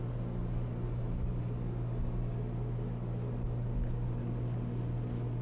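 Steady low mechanical hum from a running machine, unchanging in pitch and level.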